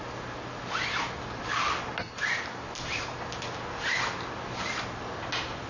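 Hands working a fender washer onto the knotted end of an elastic bungee cord: scattered short rustles and rubs of cord and washer, with one sharp click a little over one and a half seconds in.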